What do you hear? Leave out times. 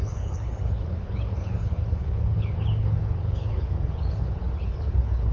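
Nature ambience: small birds chirping in short, scattered calls over a steady low rumble.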